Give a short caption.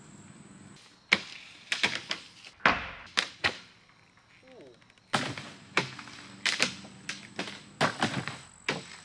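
Sharp clacks and knocks of ski gear being handled: skis, ski boots and poles set down and knocked against a wooden pallet and turf mats.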